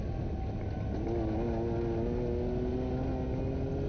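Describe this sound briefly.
ATV engine running on the trail, its pitch climbing several times as the throttle opens and sinking back between, over a heavy low rumble.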